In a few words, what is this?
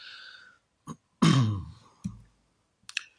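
throat clearing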